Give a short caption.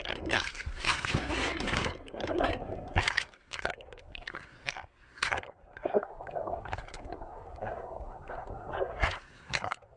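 River whitewater rushing and splashing around a kayak, with frequent sudden splashes and knocks.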